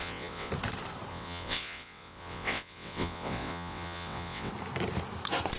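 Nylon zip ties being fastened around a trailer wiring harness: scattered small clicks and plastic-and-wire rustling as the ties are threaded and pulled tight, with one sharp click near the end.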